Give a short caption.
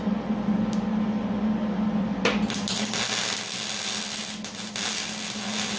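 MIG welding steel.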